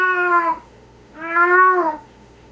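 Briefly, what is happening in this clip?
Maine Coon cat meowing repeatedly.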